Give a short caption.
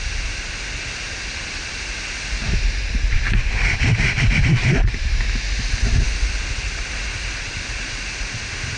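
Steady rushing hiss of a waterfall echoing in a narrow rock gorge.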